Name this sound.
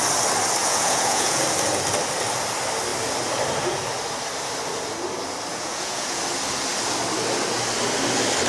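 model train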